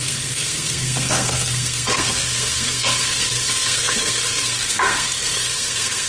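Chopped onion sizzling as it sautés in hot coconut oil in an Instant Pot's stainless steel inner pot. A spoon stirring the onion knocks and scrapes against the pot about once a second.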